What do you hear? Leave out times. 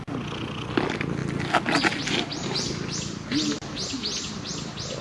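Domestic cat purring steadily while being petted.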